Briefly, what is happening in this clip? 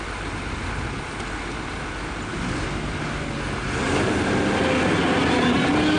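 Heavy diesel engines of a Scania tipper truck and a bulldozer running, the truck's engine held at raised revs to drive the hydraulics as its tipper body lifts.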